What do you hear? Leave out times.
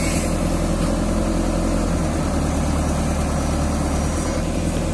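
Heavy work vehicle's engine idling steadily.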